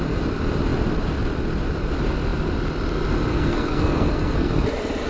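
Motorcycle engine running under way, with wind rushing over the microphone; the engine sound eases about four and a half seconds in.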